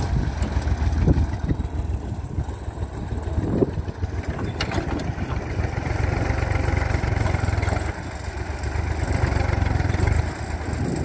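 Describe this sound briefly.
IMT 558 tractor's diesel engine running steadily, working a three-bottom plough through dry soil.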